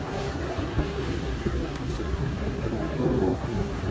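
A vehicle running along a road with steady road rumble and wind buffeting the microphone.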